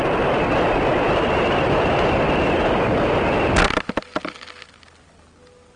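Air rushing over a model rocket's onboard camera microphone as it falls. About three and a half seconds in, it lands with a sharp crack and a short rattle of clicks.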